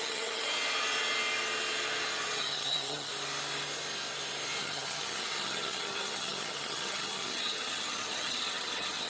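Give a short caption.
DeWalt corded circular saw starting abruptly and running steadily while ripping a long cut through a plywood sheet along a straight-edge guide.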